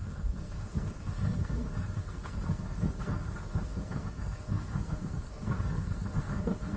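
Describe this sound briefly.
Low, uneven rumbling background noise with a faint hiss, with no distinct event standing out.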